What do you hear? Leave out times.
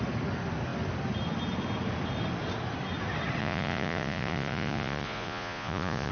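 Dense, slow street traffic, mostly motorcycles and cars running together in a steady low rumble.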